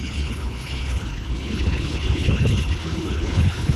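Wind buffeting a handheld microphone outdoors: a low rumble with irregular gusty surges that grow stronger in the second half.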